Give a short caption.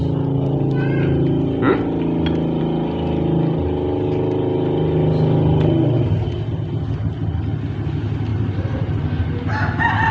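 A motor vehicle's engine runs steadily close by.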